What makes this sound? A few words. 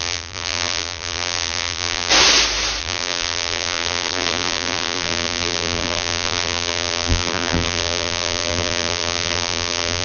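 bin bag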